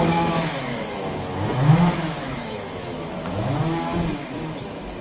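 An engine revved up and let fall back three times, about two seconds apart, each rev a rising then falling pitch.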